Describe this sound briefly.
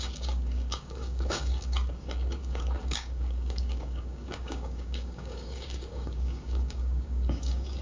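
Close-miked chewing and biting of grilled seafood and corn in a spicy gravy.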